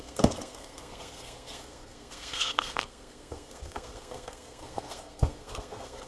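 Cardboard shipping box handled on a tabletop: its flaps rustle, with a few sharp knocks, the loudest about five seconds in.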